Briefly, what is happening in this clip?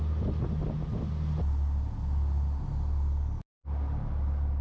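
Boat engine running with a loud, steady low drone, heard inside the wheelhouse.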